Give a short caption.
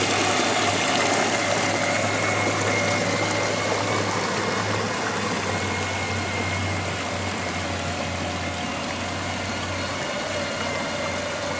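Model paddlewheel boat driven by a 7.2-volt cordless drill motor.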